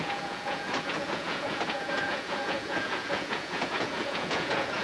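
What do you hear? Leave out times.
A narrow-gauge steam freight train pulled by a Baldwin 10-wheeler, running near the top of a steep grade. A steady hiss is heard with irregular clicking of wheels over rail joints, and a thin high tone comes and goes.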